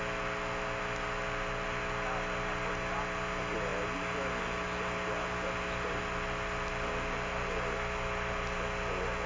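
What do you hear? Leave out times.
Steady electrical hum with several fixed tones over a hiss, unchanging throughout: background noise of the recording or transmission.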